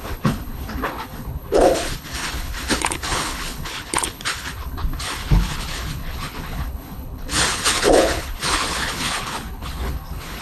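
Packing noises: a backpack and belongings being handled, with rustling and a few clicks, and two sharp knocks about two seconds in and again about eight seconds in.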